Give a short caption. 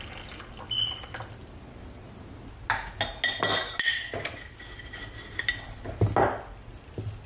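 Spoon clinking against a ceramic coffee mug and the mug knocking on the counter as coffee is made and stirred.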